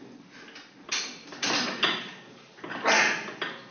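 A weightlifter breathing hard and forcefully through a set of very heavy barbell shrugs, several loud rushing breaths with each lift.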